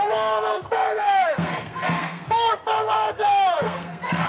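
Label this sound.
crowd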